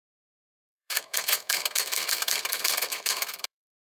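Typewriter keys clacking in a quick run of about a dozen strokes, several a second. The run starts about a second in and stops abruptly a little after two and a half seconds.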